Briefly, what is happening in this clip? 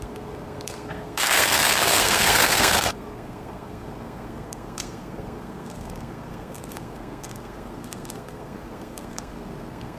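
Electric hand mixer whipping cream in a glass jug.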